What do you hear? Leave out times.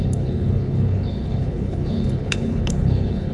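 Plastic piping bag crinkling and choux dough squishing as the bag is squeezed, with scattered light clicks, over a steady low hum.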